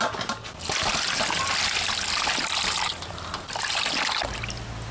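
Water splashing and trickling in an aluminium basin as a whole plucked duck is lowered in and washed by hand. The splashing stops abruptly about four and a half seconds in.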